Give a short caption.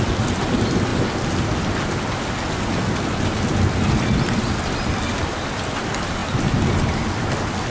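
Steady rain falling on foliage, an even hiss of drops with a few brief low swells.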